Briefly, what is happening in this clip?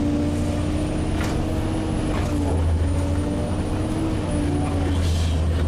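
Gillig transit bus running along the road, heard from inside near the driver's seat.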